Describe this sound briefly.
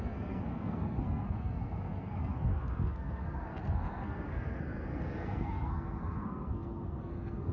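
Motor vehicle noise, a steady rumble.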